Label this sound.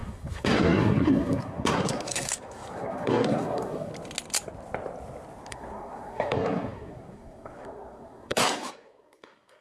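pistol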